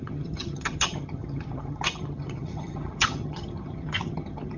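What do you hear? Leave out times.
Close-up chewing and biting of a chicken wing: scattered wet mouth smacks and crunchy clicks, with a faint steady hum underneath.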